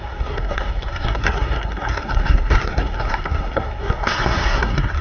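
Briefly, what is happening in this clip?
Touring bicycle riding over a rough road, with a steady low rumble of wind on the microphone and frequent rattles and knocks throughout.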